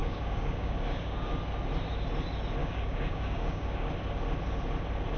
Boat 2022-05-03 19.36.33 In1
Short boat trip to cross the Aberdeen Typhoon Shelter(Aberdeen to Ap Lei Chau) in Hong Kong. Recorded with Sennheiser AMBEO Smart Headset.
field-recording, boat, Hong-Kong, Binaural